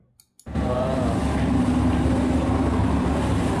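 Soundtrack of a short video clip playing back: a motorboat running on open water, a steady engine hum under the noise of water and wind. It starts abruptly about half a second in.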